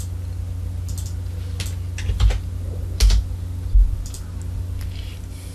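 Scattered clicks of a computer mouse and keyboard, a handful over several seconds, the loudest about three seconds in, over a steady low hum.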